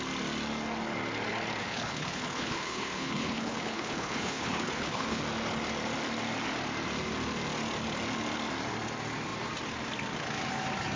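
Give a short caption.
Several rental go-kart engines running as the karts race around the track, their pitch stepping up and down as the drivers accelerate and lift.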